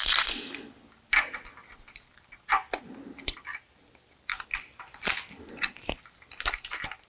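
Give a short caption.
Scattered clicks, clinks and knocks of metal timing-chain parts and hand tools being handled as the right-bank secondary chain and its guide are worked into place on a GM 3.6L V6. A few sharper knocks stand out.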